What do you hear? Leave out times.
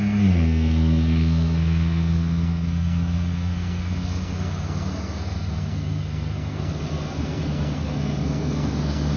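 Tow trucks driving past one after another, their engines pulling away through the gears: engine pitch climbs.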